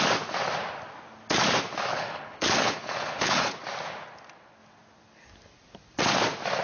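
Hi-Point C9 9mm blowback pistol firing six shots of black powder loads with a heavy cast bullet, at an uneven pace with a pause of about two seconds before the last two. Each report trails off in an echo.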